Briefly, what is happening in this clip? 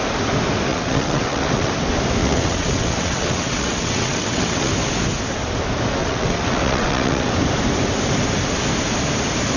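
Waterfall pouring into a plunge pool: a loud, steady rush of falling water.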